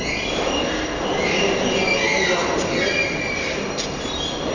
Gent, België - Gent station
The old Sint-Pieters station of Ghent. Lot of intercity trains coming, and after, an escalator in alarm. Noisy ambience for a Saturday afternoon.
Gent, Belgium, 16 February 2019, 15:45